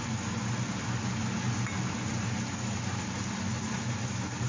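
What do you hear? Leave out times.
Steady low mechanical hum with a hiss over it, unchanging throughout: kitchen background noise from a running appliance at the stove.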